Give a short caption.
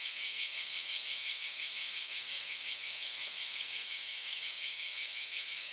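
Outdoor chorus of singing insects.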